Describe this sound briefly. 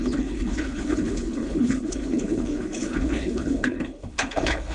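Boat outboard motor running steadily at low trolling speed.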